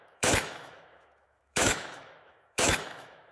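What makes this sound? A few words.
pistol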